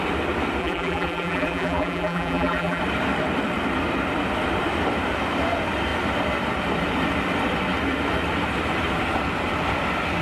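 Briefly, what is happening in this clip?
British Rail Mark 1 passenger coaches rolling past at close range: a steady, continuous noise of wheels running on the rails.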